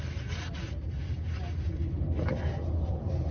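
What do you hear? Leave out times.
Soft rubbing and scraping of a gloved hand and rag working a bolt back in by hand under a car, over a steady low hum.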